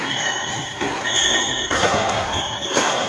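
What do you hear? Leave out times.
Badminton doubles rally.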